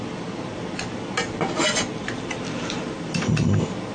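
Small metallic clicks and scrapes of a precision screwdriver turning an oversize screw into a metal drive-sled plate, cutting threads into the screw hole. There is a louder, duller knock of the metal part being handled about three and a half seconds in.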